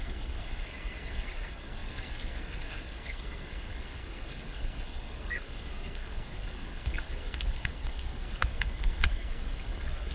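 Outdoor ambience: a steady low rumble, with scattered light clicks and ticks that come more often in the second half, and a short faint chirp about five and a half seconds in.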